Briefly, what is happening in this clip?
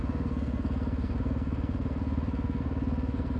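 Honda XR650R's big single-cylinder four-stroke engine running steadily at low revs, near idle.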